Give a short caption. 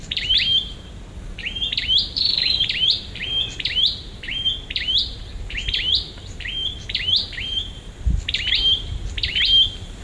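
Scarlet-backed flowerpecker calls.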